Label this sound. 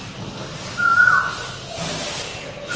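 animal call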